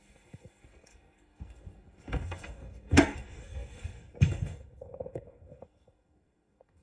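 Rustling handling noise with two louder thuds, about three seconds in and again about a second later, as a hand-held phone is carried through a doorway.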